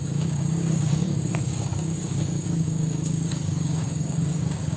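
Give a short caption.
Insects, crickets or similar, trilling steadily and high, over a low wavering hum, with a few faint clicks.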